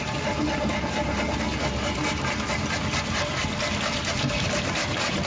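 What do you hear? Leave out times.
Bottle gourd being grated on a flat stainless-steel hand grater over an aluminium pot.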